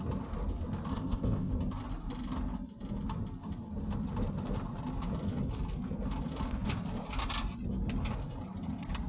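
Road noise inside a moving car: a steady low rumble from the tyres and engine, with small rattles and a brief hiss about seven seconds in.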